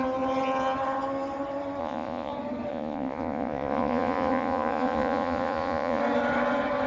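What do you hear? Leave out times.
Race motorcycle engines running at high revs around the circuit.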